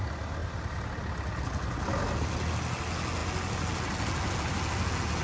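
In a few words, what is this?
tractor engine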